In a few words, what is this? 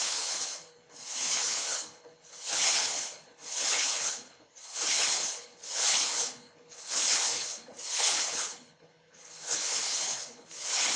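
knitting machine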